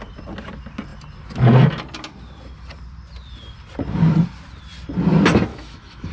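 Metal mower deck of a riding mower being shoved across a wooden board. It scrapes and slides in three loud pushes, the loudest about a second in, and a few sharp knocks come near the end.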